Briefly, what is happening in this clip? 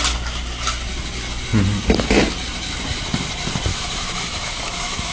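Plastic toy cars and flexible plastic track pieces being handled and set down, making scattered clicks and knocks.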